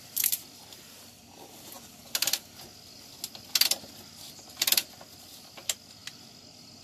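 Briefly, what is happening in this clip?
Hand ratchet and 13 mm socket loosening the rear crossmember bolts under a car: scattered single clicks and metal clinks.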